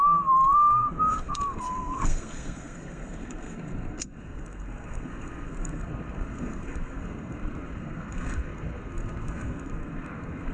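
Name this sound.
whistling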